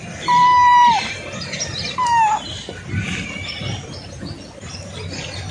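Kitten meowing twice: a held, even-pitched meow about half a second in that drops at its end, then a shorter, falling meow about two seconds in.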